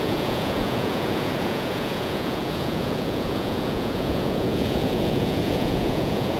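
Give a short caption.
Sea waves breaking on a sandy beach.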